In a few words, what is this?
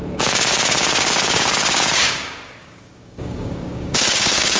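rifle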